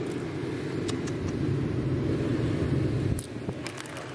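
A few sharp clicks of stones knocking together as a hand gathers them and sets them into a plastic tub, over a steady low outdoor rumble that drops off about three and a half seconds in.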